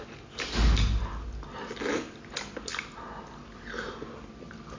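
Close-up eating sounds: wet slurps, sucking and chewing as a chilli-topped scallop is sucked off its half shell. The loudest slurp comes about a second in, followed by smaller wet clicks.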